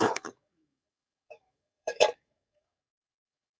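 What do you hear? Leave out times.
Clicks and light clinks from a portable camping cook set.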